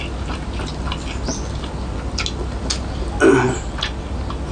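Close-miked eating sounds of a mouthful of rice and soy-sauce egg: wet chewing and lip smacks heard as scattered short clicks, with one louder, brief burst about three and a half seconds in.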